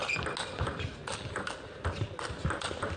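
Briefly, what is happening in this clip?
Table tennis rally: the celluloid-type ball clicking off the bats and the table in an irregular run of sharp ticks, with a few dull thuds among them.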